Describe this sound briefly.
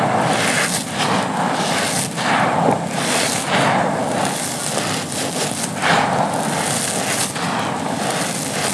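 Hands scooping, squeezing and crumbling dry, gritty cement dust, a loud gritty crunching and hiss of grit and powder pouring through the fingers.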